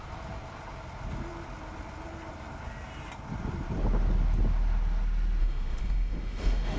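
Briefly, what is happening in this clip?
Radio-controlled Tamiya King Hauler truck driving over dirt with a loaded trailer, its motor and drivetrain running with a steady whir.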